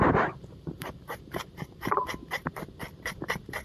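Metal spoon scraping the flesh of a green banana in quick, even strokes, about four a second, shredding it for soup. A short loud breathy burst comes right at the start, and one sharper, briefly pitched scrape about one and a half seconds in.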